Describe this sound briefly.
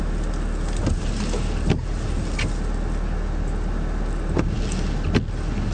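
Steady low hum of a car's idling engine and running heater heard inside the cabin, with a few short clicks and rustles scattered through it.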